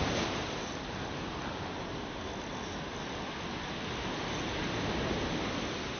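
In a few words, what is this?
ocean surf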